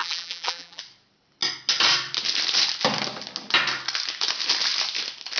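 Plastic packaging crinkling and crackling as a bag is cut open and an item is pulled out of its plastic wrap. The crackling breaks off briefly about a second in, then resumes denser.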